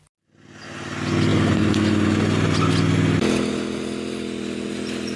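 John Deere riding lawn tractor's engine running steadily as it drives. It fades in about half a second in, and its pitch shifts near three and a half seconds in.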